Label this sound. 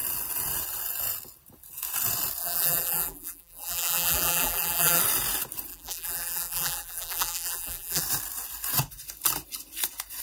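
cardboard box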